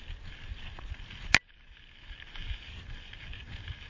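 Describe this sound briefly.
Mountain bike descending a dirt trail at speed: a steady rumble of knobbly tyres on dirt and wind on the camera microphone, broken by sharp knocks and rattles as the bike hits bumps.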